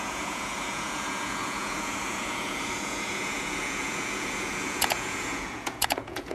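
Probot robot vacuum cleaner running, its suction motor making a steady whir with a high whine. Near the end a few sharp knocks come as the robot is handled, then the motor winds down and stops.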